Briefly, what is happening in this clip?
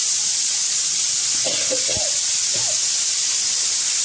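Hilsa fish steaks frying in hot mustard oil in a steel pan: a steady, loud, high sizzle, with a few sharp clicks.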